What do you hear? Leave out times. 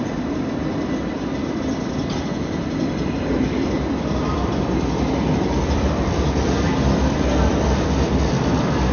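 ICE 1 (class 401) high-speed train pulling slowly out of the station, its carriages rolling past with a rumble that grows steadily louder as the rear power car draws near.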